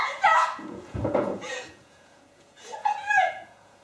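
Anguished vocal cries from a stage actor, with a heavy thud about a second in and another cry about three seconds in.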